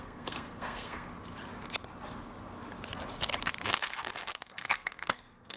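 Foil Pokémon booster pack wrapper crinkling as it is torn open, the crackling densest and loudest in the second half.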